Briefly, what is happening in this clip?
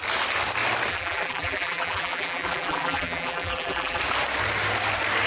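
Audience of seated students clapping steadily, a dense continuous round of applause.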